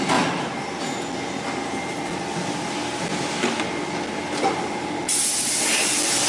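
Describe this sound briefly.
LK die-casting machine casting zinc alloy parts in a repeating cycle: a steady machine hum with short clanks between shots.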